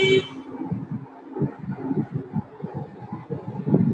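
A brief horn-like toot lasting about half a second right at the start, followed by low, irregular background rumble picked up through a meeting participant's microphone.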